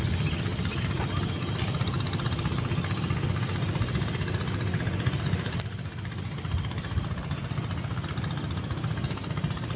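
A small engine running steadily, a continuous low rumble with a fast knocking pulse.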